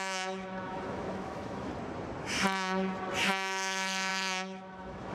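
Horn of a 1947 Porter 87-ton diesel-electric locomotive sounding three blasts on one steady note: a short one, then about two seconds later two longer ones back to back, over the running noise of the train.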